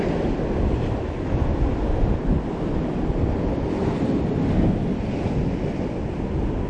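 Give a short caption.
Sea waves washing against a rocky shore in repeated surges, with wind buffeting the microphone.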